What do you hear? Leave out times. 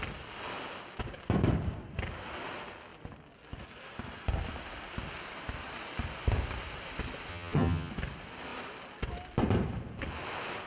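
Fireworks display.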